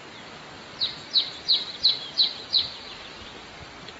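A small songbird calling faintly: a run of six short, high, falling notes at about three a second, between a half and two and a half seconds in.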